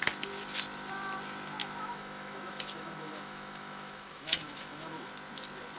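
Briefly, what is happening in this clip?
Sparse small metallic clicks and taps of multitool pliers gripping and twisting the spot-welded metal tabs on a stack of rechargeable battery cells.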